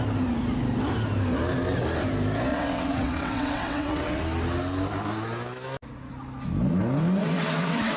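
Car engines revving and accelerating away as cars pull out onto the road, the engine note rising steadily. After a brief break about five and a half seconds in, another car accelerates hard, its note climbing steeply.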